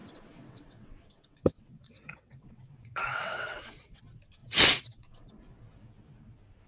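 Small sounds of a person at a close microphone: a sharp click a little under one and a half seconds in, a breathy exhale lasting about a second, then a short, loud puff of breath into the microphone about four and a half seconds in.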